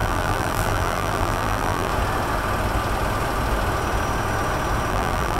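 Small hatchback's engine idling steadily, a low even rumble.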